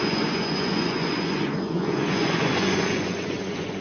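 Helicopter engine and rotor noise, a steady whirring with a choppy low beat, as the helicopter flies overhead.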